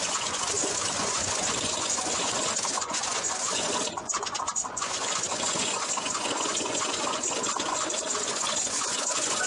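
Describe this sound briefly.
Sandpaper rasping by hand over a primed Mazda RX-7 bumper in a continuous scratchy hiss, with a few brief pauses as the strokes stop and restart.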